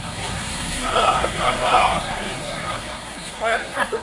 中正路, Xizhi Dist., New Taipei City - Traditional markets
New Taipei City, Taiwan